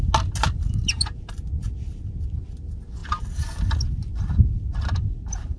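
Hand ice auger drilling a hole in lake ice: the blades crunch and scrape through the ice in short, irregular strokes over a steady low rumble.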